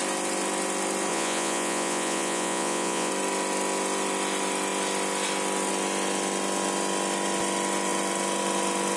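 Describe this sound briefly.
Paving-block vibrating table running: its vibrator motor hums steadily, with the steel table top buzzing under two filled block moulds.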